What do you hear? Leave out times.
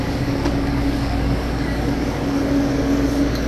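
Steady mechanical hum of café machines.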